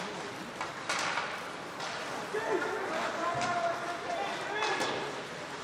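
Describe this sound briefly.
Ice hockey play in a large rink: sharp knocks of sticks and puck, some against the boards, over a steady echoing hubbub.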